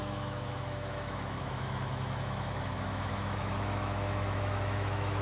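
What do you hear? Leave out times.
Lawn mower engine running steadily under load.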